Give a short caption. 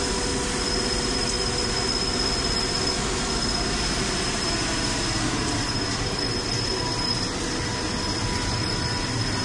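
Grain cleaning machine and belt conveyors running together.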